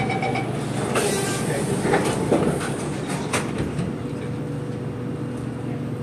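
Train door-closing warning beeps for about a second, then a burst of air hiss about a second in and several knocks as the doors shut. A steady hum of the stopped train follows.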